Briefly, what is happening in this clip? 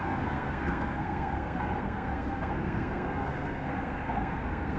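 Kintetsu 30000 series express motor car running at speed, heard from inside the car: a steady rumble of wheels on rail under a steady motor and gear whine, with a few clicks as the wheels cross rail joints.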